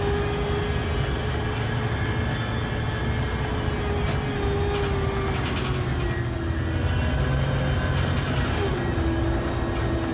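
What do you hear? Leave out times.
Coach running through city traffic, heard from inside the cabin: a steady low engine rumble with a drivetrain whine that climbs slowly in pitch.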